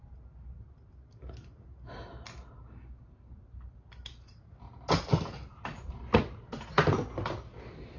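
Clear plastic claw hair clips clicking and rattling as they are unclipped from the hair and handled, with a run of louder scrapes and knocks about four and a half to seven and a half seconds in.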